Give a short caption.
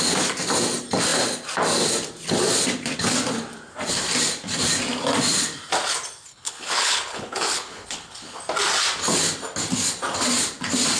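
Irregular scraping and rubbing: plaster being pressed and smoothed into the joints between the wooden boards of a beamed ceiling.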